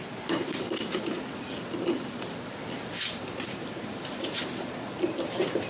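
Pliers clicking and scraping against the steel roller-bearing cage on a differential pinion gear as the chewed-up cage is pried and broken apart. Irregular, scattered metallic clicks with short scrapes between them.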